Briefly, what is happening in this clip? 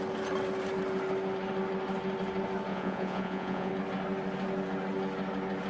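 Small screw oil press for peanuts running steadily: an even, pitched machine hum from its drive, with faint light ticking over it.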